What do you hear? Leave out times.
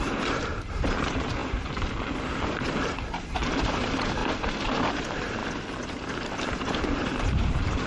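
Mountain bike riding fast down a dry dirt and gravel trail, heard from a camera mounted on the bike: the tyres crunch over dirt and loose stones, frequent knocks and rattles come as the bike hits bumps, and wind rumbles on the microphone.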